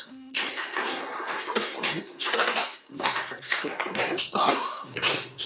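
Close-miked eating sounds: wet chewing and lip-smacking on spicy pepper snail, with a few short hummed "mm"s of enjoyment in the second half.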